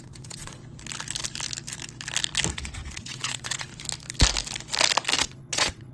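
Trading card pack wrapper crinkling and tearing as it is ripped open by hand, in quick irregular crackles, with a sharper knock about four seconds in.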